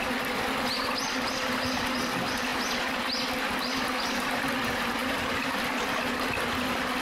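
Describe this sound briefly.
Outdoor ambience.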